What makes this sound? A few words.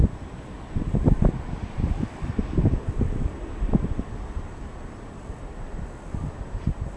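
wind noise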